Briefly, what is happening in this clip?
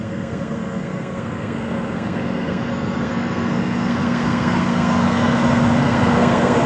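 John Deere tractor pulling a Krone Big Pack large square baler.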